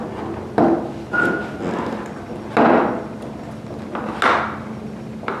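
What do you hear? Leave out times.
About eight irregular knocks and clunks as the metal headrest height adjustment tab of a Balanced Body Allegro 2 reformer is worked into its slot in the carriage's plywood and sheet-metal bracket.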